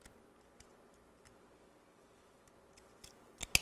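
Plastic clicks as a remote control's circuit board is handled and pressed into its plastic case: a few light ticks, then two loud, sharp clicks close together near the end.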